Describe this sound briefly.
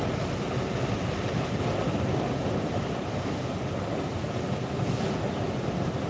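Strong storm wind and breaking waves on a rocky shore, heard from inside a parked vehicle's cab: a steady low rushing rumble with no single loud event.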